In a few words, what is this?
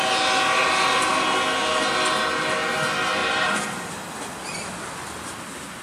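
train horn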